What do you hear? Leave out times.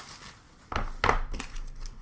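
Trading card box and its wrappers being torn open and crinkled by hand, with irregular crackling, rustling and small clicks of cardboard and cards being handled.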